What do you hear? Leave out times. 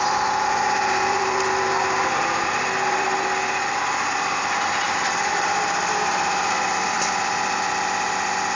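HS SAM75 pocket spring assembler running steadily as rows of pocketed springs feed through: a continuous mechanical hum with a steady whine.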